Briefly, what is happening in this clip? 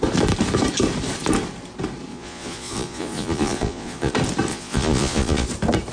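A white-faced capuchin monkey scrambling and tumbling with a large inflatable play ball on a bed.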